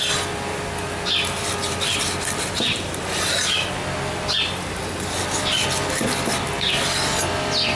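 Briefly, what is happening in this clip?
A chef's knife slicing through a seared picanha steak on a wooden cutting board: repeated short cutting strokes through the crust.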